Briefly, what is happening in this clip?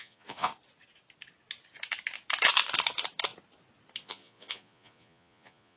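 Kinder Joy plastic egg capsules being opened by hand: foil seals and plastic wrappers crinkle and tear, with a few sharp plastic clicks.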